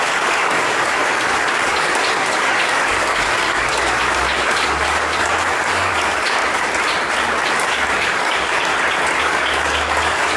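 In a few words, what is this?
audience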